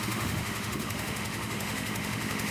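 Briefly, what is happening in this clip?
Two-wheel hand tractor's single-cylinder diesel engine running steadily under load while it puddles a flooded rice paddy.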